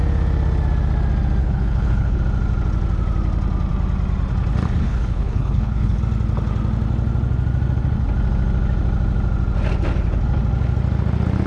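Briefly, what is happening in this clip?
Motorcycle engine running steadily at cruising speed, heard from the handlebars with wind rushing over the microphone.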